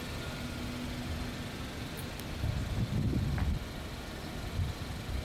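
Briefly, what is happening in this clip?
Hyundai Veloster 1.6 GDI engine idling steadily with a low, even hum.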